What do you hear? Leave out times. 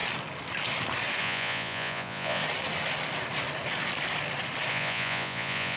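Plastic-gloved hands rubbing seasoning into a raw whole chicken: irregular crinkling and rustling of the gloves with soft wet squelching of the skin.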